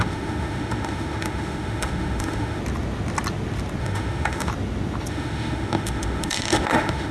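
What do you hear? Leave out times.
Small Phillips screwdriver turning screws out of a model locomotive's plastic shell: faint scattered clicks and scrapes.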